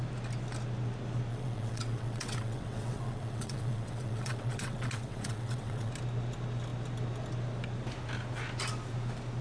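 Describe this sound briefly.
Steady low hum, like a fan.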